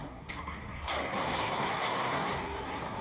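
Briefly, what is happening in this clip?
Demolition excavator's diesel engine running steadily.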